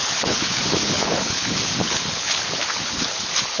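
Footsteps and rustling through forest grass and undergrowth as a person starts walking, then jogging, over a steady outdoor background hiss.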